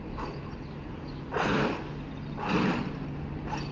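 Diesel track maintenance machine running with a steady low hum, under short, noisy bursts roughly once a second. Two of the bursts, about one and a half and three seconds in, are much louder than the rest.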